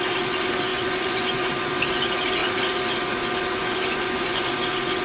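Milling machine spindle running steadily with a 5 mm drill feeding down into a carburettor body: an even motor hum with faint scattered high ticks.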